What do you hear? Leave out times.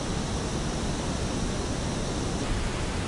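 Steady pink noise test signal.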